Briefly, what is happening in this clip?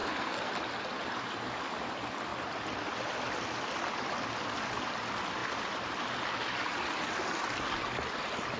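Stream water rushing over rocks in a small cascade into a pool, a steady loud wash.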